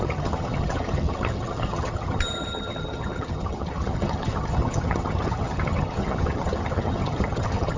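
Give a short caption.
Thick balbacua stew of beef skin bubbling and popping steadily in the pot at a simmer.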